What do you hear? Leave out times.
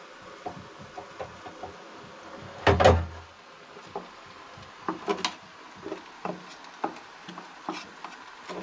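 Scattered, irregular knocks and clatter of hands-on building work.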